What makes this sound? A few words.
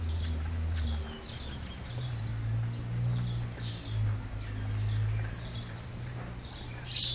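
bird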